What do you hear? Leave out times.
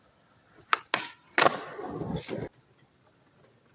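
Skateboard tricks on concrete. Two sharp clacks.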